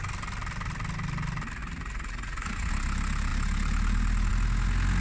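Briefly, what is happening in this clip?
Diesel engine running after its fuel feed pump has been repaired and the fuel system bled of air.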